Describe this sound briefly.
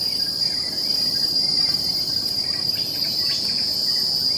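A steady, high-pitched insect drone holds one pitch throughout and swells slightly now and then. A fainter, pulsing, higher tone runs above it, and faint scattered chirps sit beneath.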